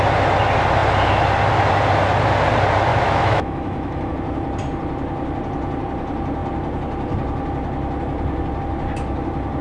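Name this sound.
diesel railcar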